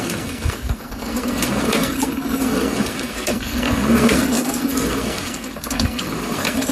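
Kingsong S22 electric unicycle's hub motor humming as it rolls forward and backward, the low hum swelling and wavering in pitch with the moves, with a few light clicks. No control-board noise.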